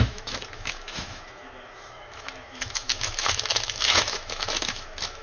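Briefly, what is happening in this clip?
Foil packs of 2023 Certified NFL trading cards being torn open, their wrappers crinkling in several separate bursts, with a few short, dull knocks in between.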